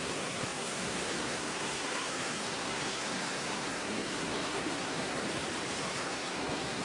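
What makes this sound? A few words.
ocean surf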